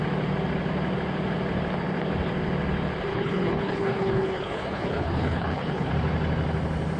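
A vehicle engine idling steadily, a low hum whose note shifts slightly about five seconds in.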